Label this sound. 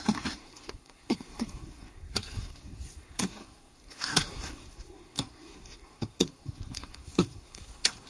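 pickaxe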